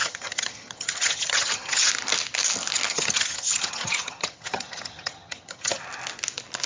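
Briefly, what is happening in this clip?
Foil trading-card pack wrappers crinkling and tearing as hands open packs of baseball cards, in irregular crackles with louder bursts several times.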